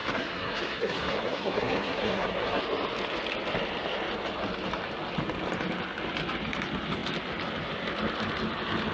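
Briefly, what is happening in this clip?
Bachmann OO-gauge GWR 'Dukedog' 4-4-0 model locomotive and its train running steadily on model track: an even whirring, rattling rush of motor and wheels on rail, with occasional small clicks.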